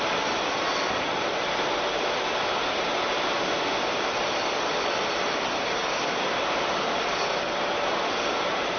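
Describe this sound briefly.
Steady, loud machine-shop din: an even hiss with a few faint steady hums, no rhythm and no sudden knocks.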